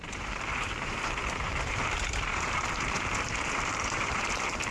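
Mountain bike tyres rolling fast over a loose dirt and gravel trail, with a steady low wind rumble on the microphone and small ticks of grit and gravel.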